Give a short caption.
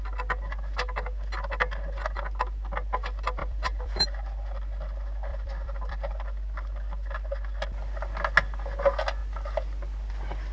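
Irregular clicks, light knocks and scrapes of a plastic water-pump pressure switch being twisted off its threaded fitting by hand and handled with its cable, over a steady low hum.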